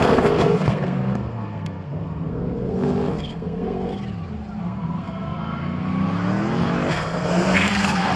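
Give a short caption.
Drift cars' engines revving hard, the pitch rising and falling as they slide, over a hiss of tyres spinning and squealing.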